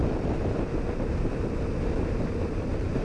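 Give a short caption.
Wind rushing over a helmet-mounted camera on a moving motorcycle, with the bike's engine showing through.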